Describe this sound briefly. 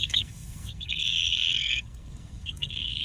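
Featherless nestling bird calling.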